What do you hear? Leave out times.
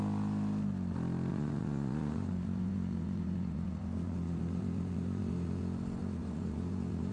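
Benelli TNT 125's single-cylinder four-stroke engine through its stock exhaust while riding.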